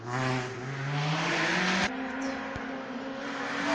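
A rally car's engine approaching along the stage and accelerating, its note climbing in pitch. A sharp crack comes about two seconds in, then the note holds steadier and grows louder as the car nears.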